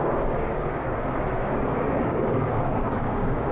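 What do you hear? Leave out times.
Airbus A380-841's four Rolls-Royce Trent 900 jet engines running at low taxi power as the airliner rolls slowly after landing, a steady low rumble.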